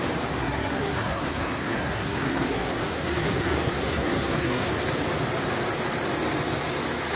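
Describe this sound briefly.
O gauge tin-plate electric toy train running along its track, a steady rolling noise from the wheels and motor.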